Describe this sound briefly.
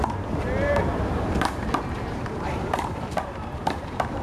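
One-wall handball rally.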